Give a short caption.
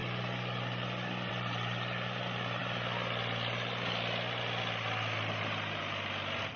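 Tractor engine running steadily.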